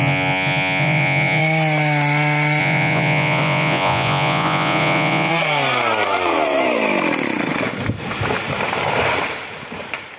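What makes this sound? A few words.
chainsaw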